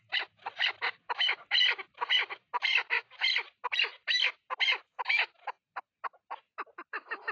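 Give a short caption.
Male chukar partridge calling: a long, rapid run of repeated clucking 'chuck' notes, the kind of call played to lure chukar when hunting.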